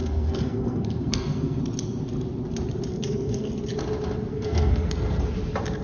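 Film ambience inside a wrecked van: a steady low rumble under one held tone, with scattered small clinks and jingles of metal and glass debris.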